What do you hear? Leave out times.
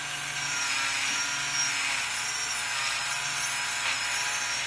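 Proxxon rotary tool running steadily with a wire brush scrubbing leftover paint off a die-cast metal toy body: a wavering motor whine under a scratchy hiss.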